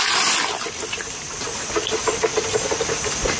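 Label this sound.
leaves rustling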